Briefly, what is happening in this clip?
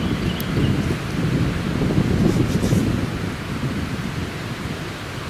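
Wind gusting over the microphone, a low uneven rumble that rises and falls, with leaves rustling in the trees.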